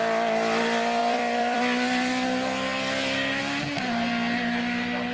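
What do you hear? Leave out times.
Ford Escort Zakspeed BDA Group 4 race car passing at full throttle, its Cosworth BDA four-cylinder engine at high revs.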